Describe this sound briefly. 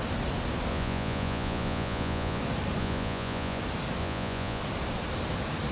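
Rushing water of the Aliwagwag Falls cascade, a steady, loud hiss of falling water.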